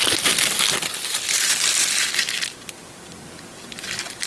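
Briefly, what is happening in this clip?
A cardboard power-supply box being opened by hand.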